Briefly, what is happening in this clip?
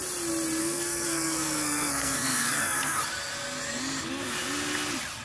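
Huina 1593 RC excavator's electric motors whining as the turret, boom and arm are worked, in short bursts and a few longer runs, the pitch rising and falling as each motor starts and stops.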